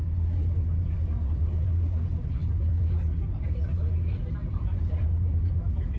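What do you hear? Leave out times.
Tour boat's engines running at cruising speed, a loud, steady low rumble heard from inside the passenger cabin.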